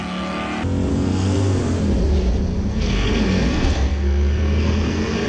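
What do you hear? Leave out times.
Turbocharged two-valve 4.6-litre V8 of a Mustang Bullitt revving in the burnout box.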